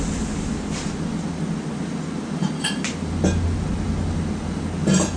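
A few light metal clinks and taps of bolts and tools being handled, scattered at irregular intervals over a steady low hum.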